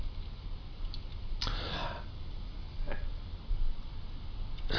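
Computer keyboard keystrokes: a few separate clicks, spread out with pauses between them, as a command is typed.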